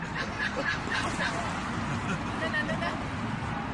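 Indistinct chatter of people, with a quick run of short, high bird calls in the first second and a half and a few more near three seconds.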